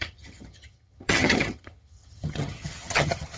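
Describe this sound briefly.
A cardboard shipping box is cut and torn open. A box cutter slices the packing tape and the flaps are pulled apart, making several short bursts of ripping and scraping.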